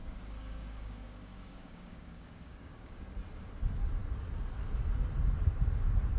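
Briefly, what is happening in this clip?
A car driving along a narrow paved road.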